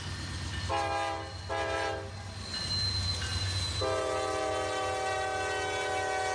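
Freight locomotive air horn sounding several notes at once: two short blasts, then a long blast that starts about halfway through and is still sounding at the end. A steady low rumble runs underneath.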